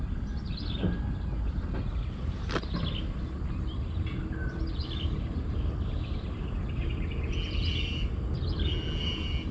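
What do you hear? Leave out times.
A bird calling over and over.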